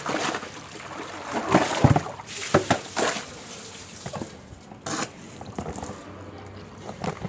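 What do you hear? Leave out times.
A wet towel lifted and plunged again and again into a plastic tub of soapy water, splashing and sloshing in irregular strokes.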